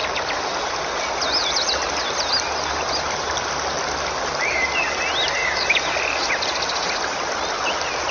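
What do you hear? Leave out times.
Water running and gurgling steadily, like a small stream.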